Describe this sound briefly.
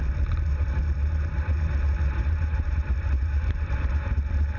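Wind rumbling on a GoPro HD2's microphone as it rides along on a road bike: a loud, steady low rumble, with a few brief dips.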